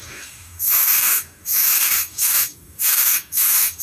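Aerosol spray paint can hissing in five short bursts, starting about a second in.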